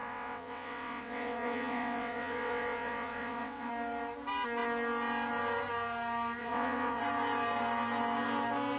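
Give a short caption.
Several vehicle horns, truck air horns among them, honking in long overlapping blasts as a convoy of trucks drives past.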